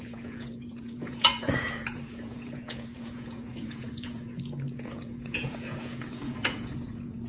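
Metal fork clinking and scraping against a glass serving bowl, with a sharper clink and scrape about one and a half seconds in, between bites of chewing. A steady low hum runs underneath.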